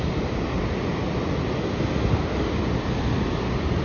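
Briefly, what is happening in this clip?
Steady rush of water from the Buffalo Bill Dam outlet jet crashing into the river at the bottom of the canyon, with wind buffeting the microphone.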